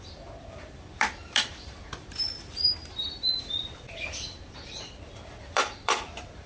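Hard plastic toy cookware being set down: two sharp clacks about one and a half seconds in and two more near the end, with a few softer knocks and some short high chirps in between.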